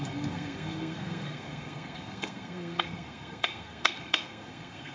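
Sharp metallic clicks and taps from motorcycle engine parts being handled and fitted during assembly, about five in the second half, over a steady low hum.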